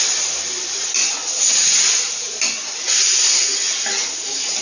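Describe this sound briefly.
Metal spatula scraping and clinking irregularly against a metal kadhai while lumps of jaggery are stirred to melt in a little water.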